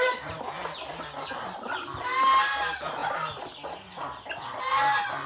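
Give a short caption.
A flock of chickens clucking as they feed, with many quick beak taps on feed in a rubber tire trough.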